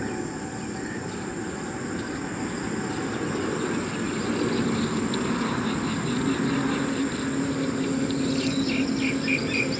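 Outdoor field ambience dominated by steady high-pitched insect chirring, like crickets. A low steady hum comes in about halfway through, and near the end a quick run of short repeated chirps is heard.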